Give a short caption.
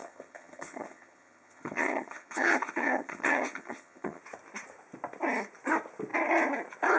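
Five-week-old puppies yapping and yelping at each other in play.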